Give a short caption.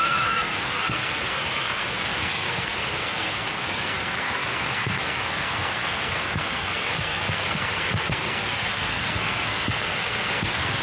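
A steady, even rushing hiss of outdoor background noise.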